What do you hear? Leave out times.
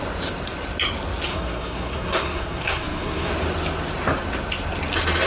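Occasional light clinks of spoons against ceramic plates and bowls, with soft handling noises between them. The clinks are scattered single clicks.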